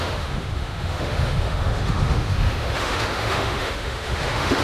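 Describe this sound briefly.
Wind buffeting the microphone over choppy lake water, with waves washing in.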